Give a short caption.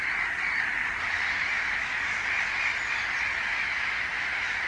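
Egyptian goose goslings peeping: a steady chorus of high calls.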